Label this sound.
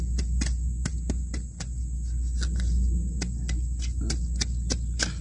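weeding blade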